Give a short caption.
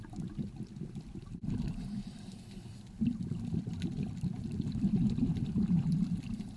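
Underwater ambience picked up by a submerged action camera: a low, uneven rumble of moving water with some bubbling, swelling and dipping and changing abruptly a few times.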